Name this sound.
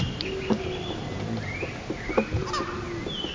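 animal call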